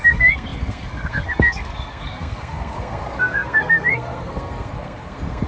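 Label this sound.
whistle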